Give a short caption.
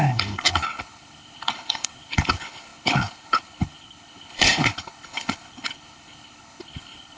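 Hatchet chopping a short log on a wooden stump into kindling.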